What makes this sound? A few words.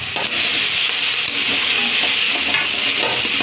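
frying food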